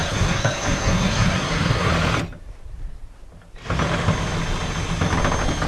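Cordless drill running against a corrugated-iron wall in two runs of about two seconds each, with a steady whine and a short pause between them.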